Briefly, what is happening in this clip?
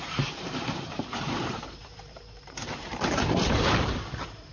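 Leaves and branches rustling in irregular bursts as foliage is pulled and pushed aside by hand, with a few sharp cracks of stems or twigs.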